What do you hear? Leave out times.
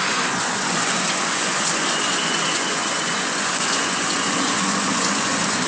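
Steady rushing noise of heavy rain and fast-flowing floodwater.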